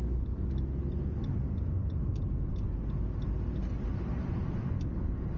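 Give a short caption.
Steady rumble of a car driving along, heard from inside the cabin: engine and tyre noise.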